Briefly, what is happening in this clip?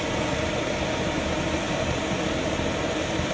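Propane torch burner firing into a small homemade cement forge.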